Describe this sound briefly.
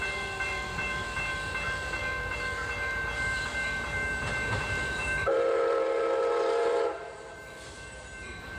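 Amtrak California passenger train approaching and passing: its locomotive horn sounds several blasts.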